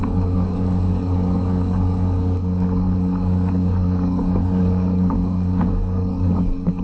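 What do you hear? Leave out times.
A 52cc air-cooled two-stroke, trimmer-type outboard engine running steadily at constant speed, pushing a kayak along.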